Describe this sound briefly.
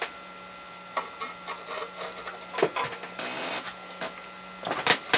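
Scattered light metal clicks and scrapes of a dial caliper being slid and set against an aluminum plate held in a bench vise.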